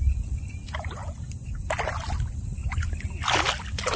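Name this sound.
fish splashing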